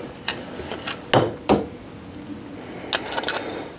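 A few sharp, light clicks and taps of a small screwdriver and metal parts being handled, two louder clicks close together about one and a half seconds in, while brake fluid is dribbled around a motorcycle brake caliper's piston.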